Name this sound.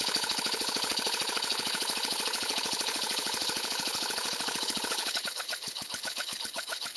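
air engine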